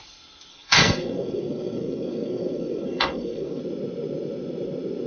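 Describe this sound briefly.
Portable gas stove being lit under a frying pan.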